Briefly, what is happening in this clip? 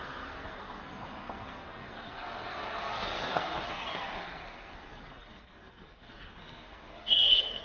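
Road traffic on a busy city avenue.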